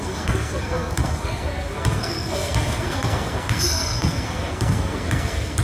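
A basketball bounced over and over on a hardwood gym floor, about two bounces a second, as a player dribbles at the free-throw line before her shot. Each bounce echoes in the hall.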